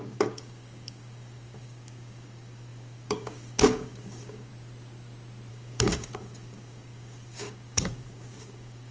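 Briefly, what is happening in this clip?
Irregular clicks and light knocks of thin insulated wires and a kitchen knife being handled while wire ends are stripped and twisted together.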